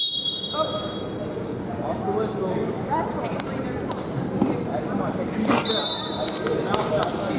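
Two short blasts of a referee's whistle, one just after the start and a second about six seconds in, over background voices in a gym.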